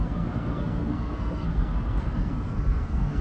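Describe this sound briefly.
Outdoor city ambience heard while walking: a steady low rumble with uneven gusty peaks.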